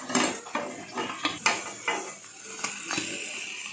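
Slotted steel spatula clinking and scraping against a frying pan while lifting out deep-fried cutlets: several sharp knocks at irregular intervals.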